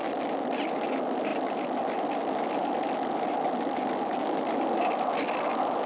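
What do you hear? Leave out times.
Steady rush of airflow over the onboard camera microphone of a Cularis electric glider gliding with its motor stopped, with faint scattered ticks.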